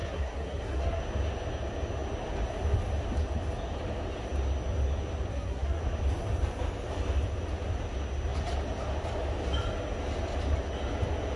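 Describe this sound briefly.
New York City Subway D train running, heard from inside the car: a steady low rumble of wheels on rail, with a few clicks over rail joints.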